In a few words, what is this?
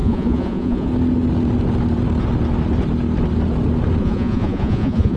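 kart engine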